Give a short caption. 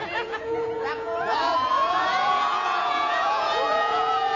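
A crowd chattering and cheering.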